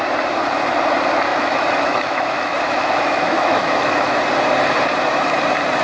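Kirovets K-744 R2 tractor (350–400 hp) running as its front-mounted forestry mulcher grinds through young birch trees: a loud, steady mechanical noise with no let-up.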